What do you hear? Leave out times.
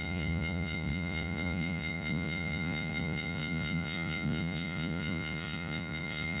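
Railroad grade-crossing signal bell ringing steadily with a fast, even beat. A trolley car approaches.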